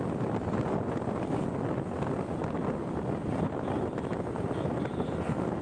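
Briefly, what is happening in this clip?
Steady wind rush over the microphone of a phone on a moving motor scooter, with the scooter's engine and road noise underneath.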